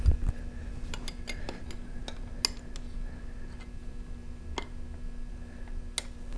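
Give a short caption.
Scattered light clicks and ticks of hands threading a small manual enricher (choke) valve into a Kawasaki KLR650 carburetor body and handling its parts.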